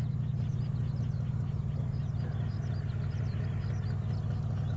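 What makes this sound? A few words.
aircraft engine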